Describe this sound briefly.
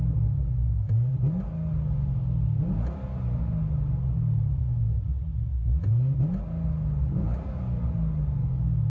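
2006 Chevrolet Corvette's 6.0-litre LS2 V8 through a dual exhaust with an H-pipe and Flowmaster Super 10 mufflers, idling and blipped about a dozen times, each rev rising sharply and falling back to idle.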